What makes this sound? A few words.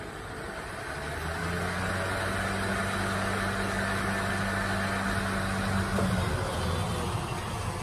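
electric motor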